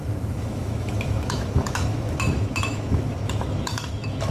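Spiced yogurt masala being tipped and scraped from a bowl into a stainless steel pot: a scattering of short, sharp clinks of utensils against the bowl and the pot rim, about nine in all, most of them in the second half.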